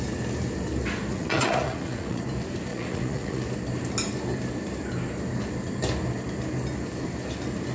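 Butter and oil sizzling steadily in a frying pan, with a few sharp clinks of kitchenware against the pan, the loudest just under one and a half seconds in.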